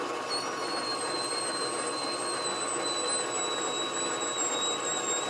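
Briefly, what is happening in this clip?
Small metal lathe running in low gear while a die is turned onto a quarter-inch brass rod to cut threads: a steady motor and gear hum.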